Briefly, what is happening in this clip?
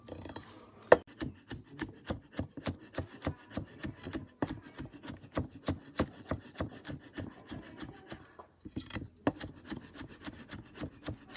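Cleaver chopping chili peppers and garlic on a round wooden chopping block.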